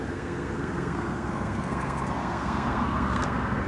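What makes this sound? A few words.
vehicle engine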